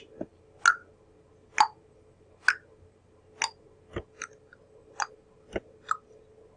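A short burst of hiss, then a run of sharp, light clicks and taps at irregular intervals, about one a second.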